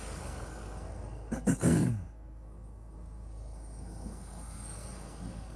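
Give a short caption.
A car passing close by.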